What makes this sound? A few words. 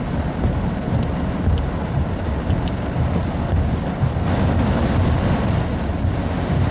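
rain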